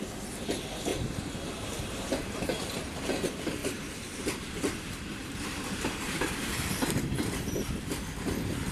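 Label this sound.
freight train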